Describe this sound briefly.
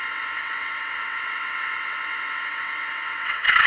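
Model diesel locomotive's DCC sound decoder playing a Class 52 Western's twin Maybach engines through a small onboard speaker. One engine idles steadily.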